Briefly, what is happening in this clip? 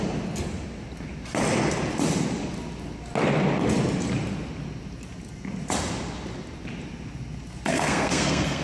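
Arrows being shot along a line of archers and striking foam block targets: about a dozen sharp thuds at uneven intervals, each ringing on in the echo of a large gym.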